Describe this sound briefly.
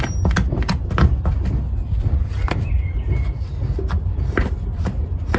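Scattered light clicks, taps and rubbing as a vinyl sticker is pressed and smoothed onto a car's side window with a cloth.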